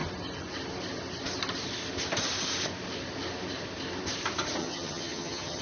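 Kitchen towel roll packing machine running: a steady mechanical hum with several sharp clicks, and a short burst of hiss about two seconds in.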